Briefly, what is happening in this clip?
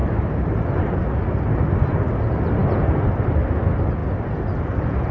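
Erupting Cumbre Vieja volcano: a loud, steady, low rumble with no breaks, with faint short high chirps scattered over it.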